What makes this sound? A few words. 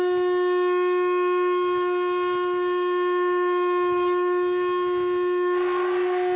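conch shell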